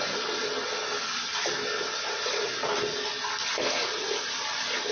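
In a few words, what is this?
rushing noise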